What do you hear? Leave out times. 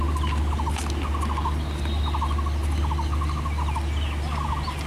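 Steady low rumble of the departing train's WDM3A diesel locomotive. Over it, a bird repeats a short rapid trill over and over, and there are a few sharp clicks.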